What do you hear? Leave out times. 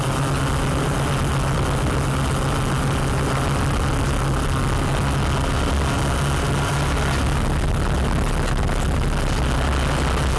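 Yuneec Typhoon Q500 quadcopter's motors and propellers running, a loud steady whir with a low hum that swells and fades a few times.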